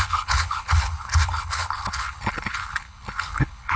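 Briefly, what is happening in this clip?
A kitchen knife chopping bacon finely on a wooden cutting board.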